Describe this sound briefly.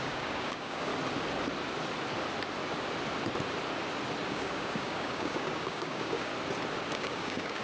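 Cardboard box and plastic bag of a new transmission filter being opened and handled.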